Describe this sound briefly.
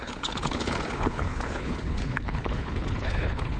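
Wind buffeting the microphone over the rumble of a mountain bike's tyres on a rough trail.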